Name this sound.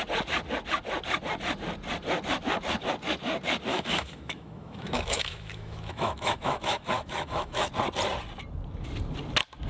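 hand saw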